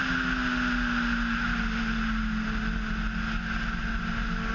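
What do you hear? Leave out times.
Honda CBR600RR inline-four engine running at a steady cruise, its note rising and falling slightly with the throttle, over a constant rush of wind.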